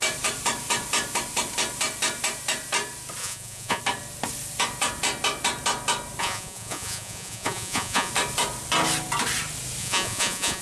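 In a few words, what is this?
griddle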